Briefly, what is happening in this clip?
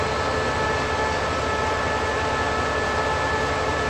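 SRT CDA5B1 diesel-electric locomotive idling at a standstill: a steady engine drone with several steady whining tones over it.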